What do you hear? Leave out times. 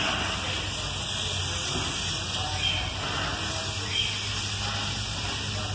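Sandpaper on a hand sanding block scratching over a bare iron gate, a steady hiss with a low hum underneath.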